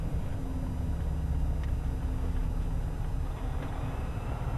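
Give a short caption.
A road train's diesel engine running under way, heard from inside the cab: a steady low rumble with a faint whine that rises and falls a few times as the truck speeds up and slows.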